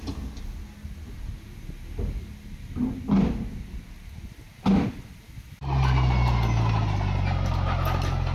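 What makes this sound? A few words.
diesel engine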